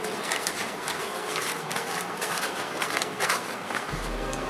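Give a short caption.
Thin paper napkin crinkling and rustling as fingers press and fold it, a run of small irregular crackles.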